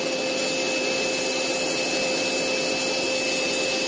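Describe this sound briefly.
Homemade gas forge burner running with a steady rushing hiss and a steady whistle.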